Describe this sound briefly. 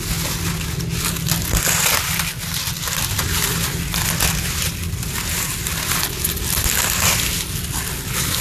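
Dry grass stems crackling and rustling as a hand rubs, grips and pulls through a tuft: an uneven run of sharp crackles and snaps.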